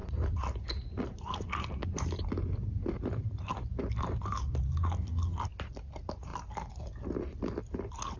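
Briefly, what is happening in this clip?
Close-miked biting and chewing of a bar of edible chalk coated in clay paste: dense, irregular crunches.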